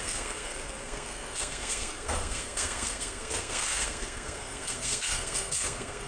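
Inside a Mitsubishi Nexiez machine-room-less elevator car travelling down: a steady low hum of the ride, with a few scattered soft clicks and knocks.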